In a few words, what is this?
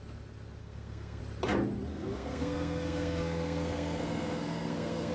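track loader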